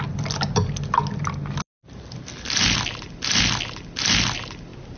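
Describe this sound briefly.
Hands squishing and pressing slime.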